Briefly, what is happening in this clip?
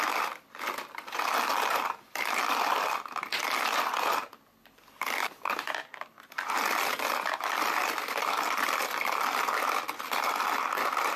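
Paper-craft Garapon bingo machine being hand-cranked: small balls rattle and tumble inside its cardboard drum and roll down the cardboard board, with a few short pauses.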